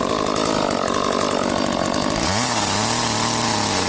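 Two-stroke ECHO chainsaw revving high as it cuts into a log, then dropping back to a low, steady idle about two and a half seconds in.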